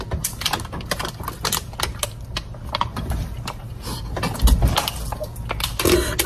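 Thin plastic water bottle crinkling and crackling in irregular clicks as it is gripped and squeezed while someone drinks from it quickly.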